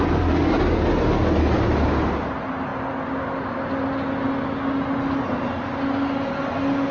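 Shanghai Transrapid maglev train moving, first with a loud low rumble and gliding whine alongside the platform, then, after a sudden change about two and a half seconds in, a quieter, duller hum with a steady low tone.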